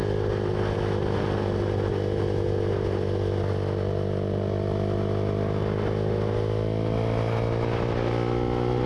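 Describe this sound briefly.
Lexmoto Viper 125 motorcycle engine under way on the road.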